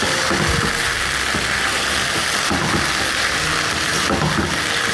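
Meatballs frying in chili garlic sauce in a pan, sizzling steadily as the sauce cooks down to coat them, with a few scrapes of a spoon stirring.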